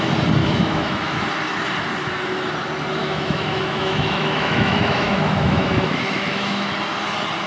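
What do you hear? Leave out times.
Claas Jaguar 870 forage harvester running under load as it chops grass and blows it into a trailer running alongside, with the tractor engines mixed in.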